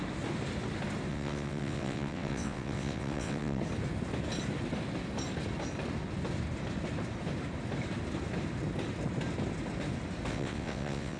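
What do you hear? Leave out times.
Loaded freight wagons rolling past close by: a steady rumble of steel wheels on rail with rhythmic clickety-clack over the rail joints.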